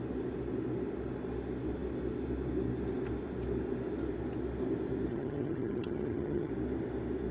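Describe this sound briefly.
Cabin noise of a Bombardier Dash 8 Q400 taxiing.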